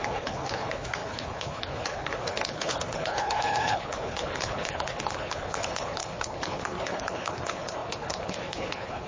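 Distant crowd murmur with a run of sharp hand claps that settles into a fairly even three or four a second. About three seconds in there is a short, steady tone.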